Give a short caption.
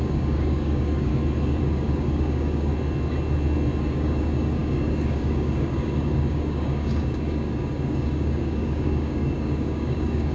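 Airbus A321 cabin noise in flight: the jet engines and rushing airflow make a steady, unchanging low rumble with a few faint steady tones above it.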